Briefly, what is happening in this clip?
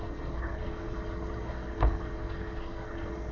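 Baseball trading cards being handled and sorted by hand.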